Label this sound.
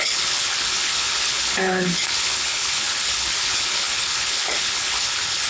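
frying pan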